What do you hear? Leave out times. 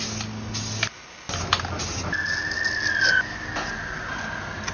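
Hand-handling noises from a plastic GoPro housing: masking tape being pressed on and peeled off, and plastic parts clicking and scraping as they are fitted together, in short clips that cut abruptly.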